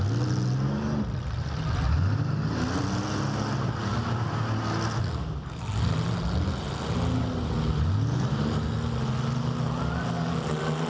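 Compact demolition derby car's engine, heard from inside the cabin, revving up and falling back several times as the car accelerates and slows across the arena.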